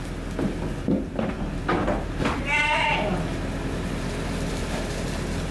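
A few knocks and scuffs, then a lamb bleats once, a wavering call about two and a half seconds in.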